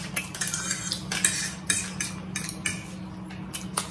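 Table knife and fork scraping and clicking against a plate as a steak is sawed into pieces, many short strokes in a row over a steady low hum.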